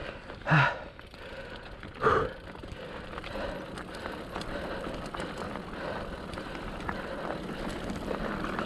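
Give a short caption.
Mountain bike ridden over a muddy dirt trail: steady tyre and drivetrain noise.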